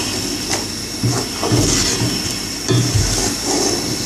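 A spatula stirring boiled eggs through a watery masala gravy in a karahi, scraping and knocking softly against the pan a few times. Under it the gravy sizzles steadily over medium-high heat.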